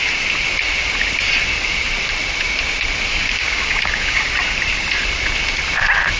Santa Croce. Underwater rain
Recording the rain under the surface of the sea with a contact microphone